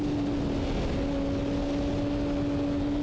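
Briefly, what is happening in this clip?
A 2012 Kawasaki ZX-6R's inline-four engine running hard on track.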